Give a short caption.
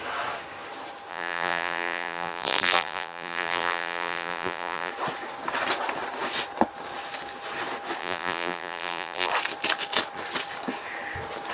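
A person moving about close by.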